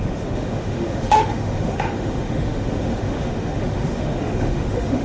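Aeroexpress electric train running at speed, heard from inside the passenger car as a steady rumble. A sharp knock comes about one and a half seconds in, and a fainter one shortly after.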